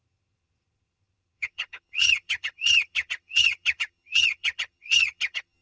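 Grey francolin calling: a quick run of short notes builds into five loud notes about two-thirds of a second apart, each rising and falling in pitch and followed by quick clipped notes. The call starts about one and a half seconds in and stops shortly before the end.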